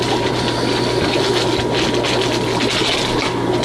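A small plastic sample bag that was stapled shut, crinkled and torn open by hand: continuous rustling and crinkling with many small clicks, over a steady low hum.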